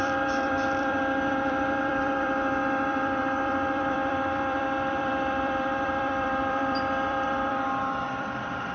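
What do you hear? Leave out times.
Takisawa TC-20 CNC lathe standing powered up with its spindle stopped, giving a steady machine hum made of several held tones.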